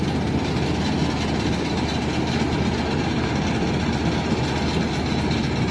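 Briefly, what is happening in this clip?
Class 08 diesel-electric shunter's English Electric six-cylinder diesel engine running as the locomotive moves along the track.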